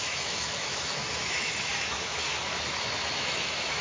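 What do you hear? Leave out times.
Loaded covered hopper cars of a long freight train rolling past: a steady rumble and rail noise with wheels clicking over the rail joints.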